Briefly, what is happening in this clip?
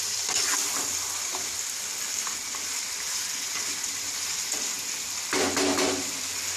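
Marinated chicken pieces sizzling in oil in a kadai as they are stirred and turned with a wooden spatula, the slow frying (kosha) stage of the curry. The spatula scrapes the pan now and then.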